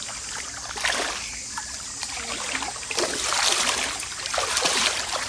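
Shallow stream water sloshing and splashing irregularly around legs wading through it, busier in the second half.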